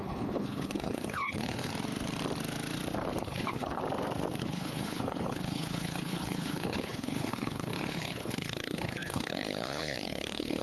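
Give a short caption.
Stunt motorcycle engines running and revving, their pitch rising and falling as riders pull wheelies.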